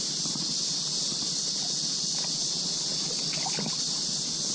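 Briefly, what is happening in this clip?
Steady high-pitched drone of summer insects, unbroken throughout.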